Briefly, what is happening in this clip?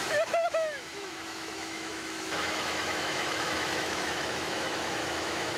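Kubota SVL95-2s compact track loader running a hydraulic brush cutter that is mowing and shredding standing corn stalks: a steady engine note with a whine over the chopping noise.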